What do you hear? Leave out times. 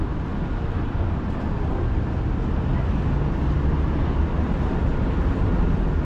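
Steady city traffic noise from the road below, mostly a low rumble, with wind buffeting the microphone.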